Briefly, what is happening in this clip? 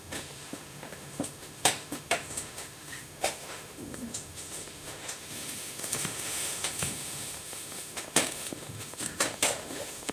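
A utensil stirring and mashing instant noodles in a plastic jug of hot water: irregular scraping and clicking against the jug, with a few sharper knocks.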